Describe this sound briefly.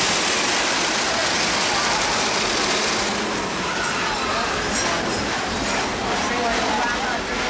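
Steady running noise of a narrow-gauge passenger train rolling along, wheels on the track and rushing air, heard from inside an open-sided passenger car.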